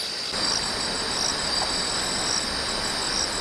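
Crickets and other night insects chirping: a steady high trill, joined just under half a second in by rapid pulsed chirping and a slower repeated chirp, over a steady background hiss.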